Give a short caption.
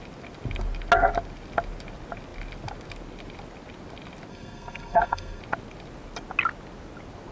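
Muffled knocks, clicks and scrapes heard underwater through a camera housing, with a faint low rumble, from spearfishing gear being handled while a speared fish is taken off the spear shaft.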